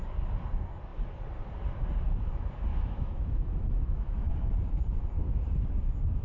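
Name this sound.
jet engine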